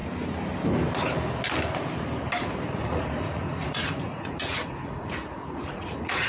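Metal spatula clinking and scraping against an aluminium wok as vegetables are stirred, a series of sharp clinks at irregular intervals.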